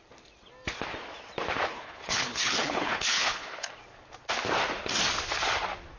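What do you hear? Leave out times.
A run of shotgun shots at clay targets, some sharp and close together, others with a longer echoing tail.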